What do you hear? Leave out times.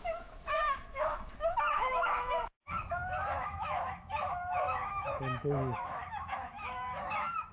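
Pack of beagles baying on a rabbit's trail, several dogs' long bawls and short chop notes overlapping.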